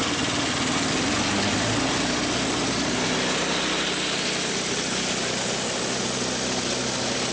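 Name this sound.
sawmill engine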